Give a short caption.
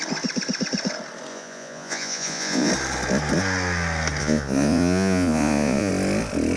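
Enduro dirt bike engine.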